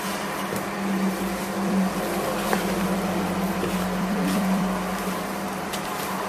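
Wooden spoon folding thick cake batter in a stainless steel bowl, with soft scraping and a few light knocks against the bowl. A steady low hum runs underneath.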